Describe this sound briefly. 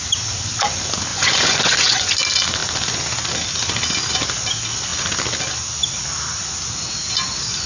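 Yellow-billed babblers bathing in a shallow basin of water, flapping their wings in it: bursts of splashing.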